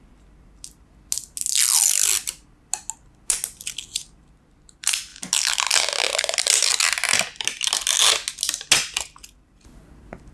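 Plastic shrink-wrap seal being crinkled and torn off the cap of a glass sauce bottle, in two long crackling stretches with scattered clicks between.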